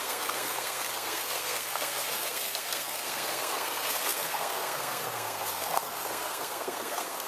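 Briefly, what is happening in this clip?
Shallow stream running fast over rocks through a riffle: a steady rush of water.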